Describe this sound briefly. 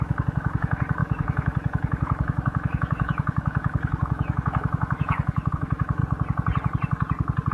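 Small engine running steadily with an even, rapid pulsing beat.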